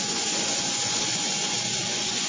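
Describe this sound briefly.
CO2 laser cutting machine at work cutting acrylic sheet: a steady hiss with a high whine and a faint steady tone underneath, from the machine's air and fans.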